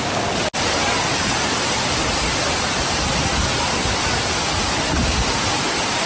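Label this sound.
waterfall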